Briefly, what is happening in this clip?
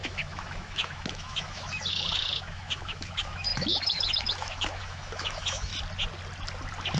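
Birds calling in short, high chirps that come in a few quick clusters, over a faint steady hum and scattered small clicks.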